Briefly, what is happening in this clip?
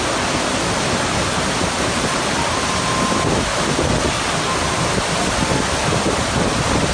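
FlowRider wave machine's sheet of pumped water rushing steadily over the surf surface.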